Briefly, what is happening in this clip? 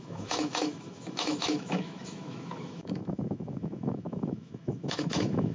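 Pneumatic brad nailer firing into pine chair slats in quick clusters of sharp cracks.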